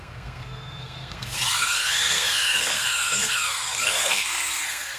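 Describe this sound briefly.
Handheld electric drill boring a mounting hole for a motorcycle number plate, its motor pitch wavering up and down under the trigger.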